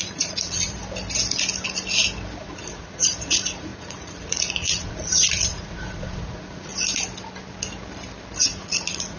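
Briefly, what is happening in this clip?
Small scissors snipping off excess ribbon: faint, short, crisp snips at irregular intervals.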